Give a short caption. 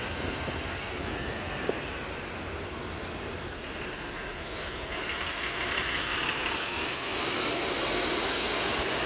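Buses and street traffic.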